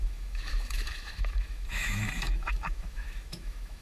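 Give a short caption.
Water splashing and sloshing at the side of the boat.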